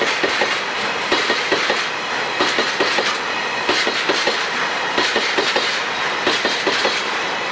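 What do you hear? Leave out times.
Freight train of tank wagons passing close by, the wheels clacking over rail joints in a steady repeating rhythm.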